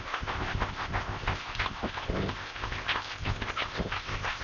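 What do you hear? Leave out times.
Wind rumbling on the microphone of a camera carried by a runner, mixed with the footsteps of several people running on a dirt path.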